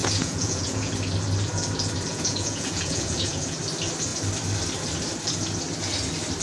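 A crispy, gram-flour-battered stuffed green chilli pakora being bitten and chewed: faint, irregular crunches over a steady hiss.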